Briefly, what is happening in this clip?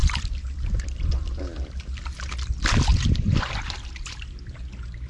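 Hands splashing and sloshing through shallow muddy water while groping for catfish, in several irregular bursts.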